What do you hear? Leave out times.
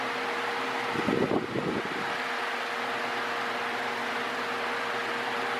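Mondial Maxi Power 40 cm 140 W table fan running with oscillation on: a steady rush of air over a constant motor hum.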